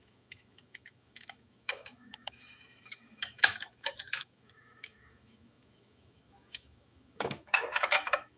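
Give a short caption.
Small plastic and metal parts of a toy train engine clicking, clattering and clinking against a hard table as it is taken apart with a screwdriver.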